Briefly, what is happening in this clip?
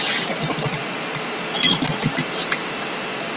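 Typing on a computer keyboard.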